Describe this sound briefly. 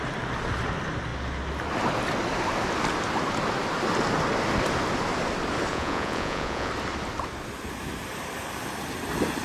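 Sea waves washing and wind.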